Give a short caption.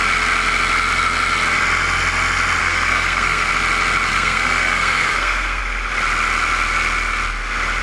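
Paramotor engine and propeller running steadily.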